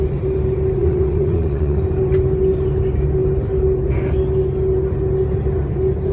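Steady engine drone of a vehicle being ridden in, with a constant hum over a low rumble.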